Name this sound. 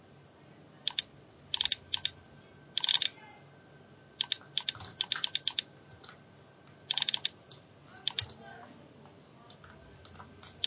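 mouse and keyboard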